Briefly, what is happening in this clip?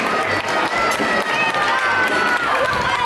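A dense street crowd's voices, many people calling out and shouting at once, with high-pitched voices standing out over a steady crowd din.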